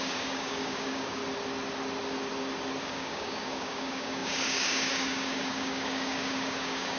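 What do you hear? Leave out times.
ASL-RT8 ride-on concrete floor grinder running and grinding a concrete floor: a steady electric-motor hum and drone under the noise of the grinding heads on the concrete.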